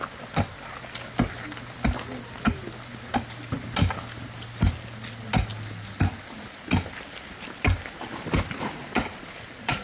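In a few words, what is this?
pickaxe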